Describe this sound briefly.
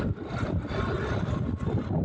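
Wind buffeting the microphone on a moving motorcycle, gusting unevenly, over the low running noise of the bike and its tyres on the road.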